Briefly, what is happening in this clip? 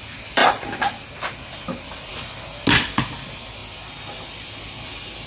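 A few scattered knocks and clunks from house demolition work.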